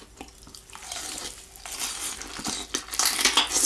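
Close-miked eating sounds: a person chewing fried chicken and gnawing the meat off the bone, with wet, clicky mouth noises. Quieter for about the first second, loudest near the end.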